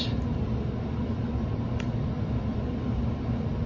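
Steady low rumbling background noise with a faint steady hum, and a single sharp click about halfway through.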